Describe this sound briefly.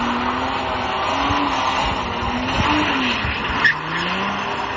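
Drift car's engine revving up and down over and over as the throttle is worked through repeated slides, with tyres squealing and scrubbing on the tarmac.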